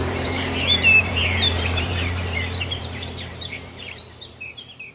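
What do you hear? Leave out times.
Many small birds chirping and twittering over a low steady drone, the whole fading out gradually.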